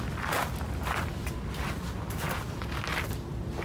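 Footsteps of a person walking at an even pace, about six steps, each a short scuffing tread.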